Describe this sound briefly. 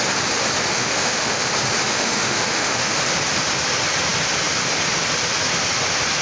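A mountain-stream waterfall plunging over a rock ledge and splashing onto stones.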